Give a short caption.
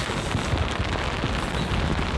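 Steady rain pattering on a tarp overhead.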